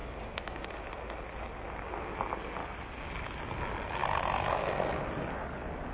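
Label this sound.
pickup truck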